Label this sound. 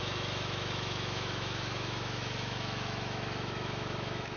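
lawn tractor engine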